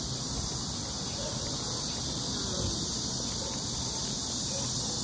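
Steady high-pitched insect chorus droning without a break.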